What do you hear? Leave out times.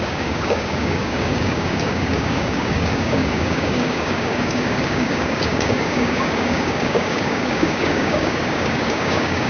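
Steady rain falling.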